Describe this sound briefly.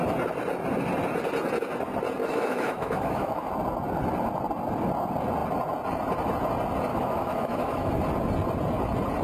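Roller coaster heard from on board: a steady rush of wind and rumble of the cars running on the steel track.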